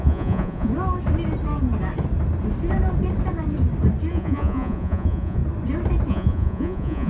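Inside a JR East KiHa 110 series diesel railcar on the move: a steady low rumble from the running gear and engine, with a few clicks from the wheels over the rails. People's voices carry on over it.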